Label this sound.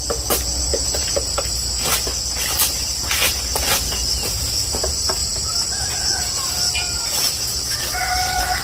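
insects, rooster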